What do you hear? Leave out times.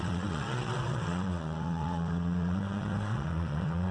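Engines of several demolition derby cars running and revving unevenly, their pitches rising and falling as the cars drive around the arena.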